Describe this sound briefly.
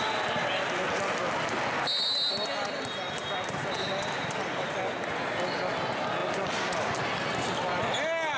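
Busy indoor volleyball hall: a continuous babble of many voices, with sneakers squeaking on the sports-court floor now and then and sharp slaps of volleyballs being struck and bouncing.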